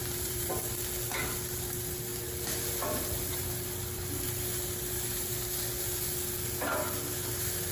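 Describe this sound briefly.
Chicken drumsticks sizzling on a hot gas grill's grates as metal tongs turn them, with scattered clicks and scrapes of the tongs against the grate.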